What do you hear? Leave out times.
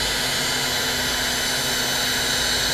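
Electric heat gun blowing hot air steadily, shrinking heat-shrink tubing over wire connectors.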